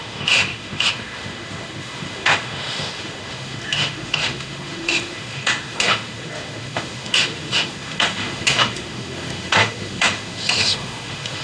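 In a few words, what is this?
stir-frying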